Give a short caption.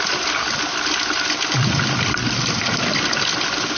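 Underwater sound picked up through a camera housing.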